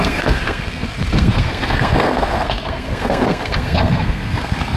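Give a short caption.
Wind buffeting the camera microphone over the rumble of a Scott Ransom full-suspension mountain bike's tyres on a rocky dirt trail during a descent. Scattered knocks and rattles run through it as the bike goes over bumps.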